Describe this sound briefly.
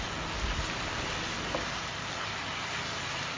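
Chicken in a thick tomato sauce sizzling steadily in a non-stick frying pan as it is stirred with a wooden spoon.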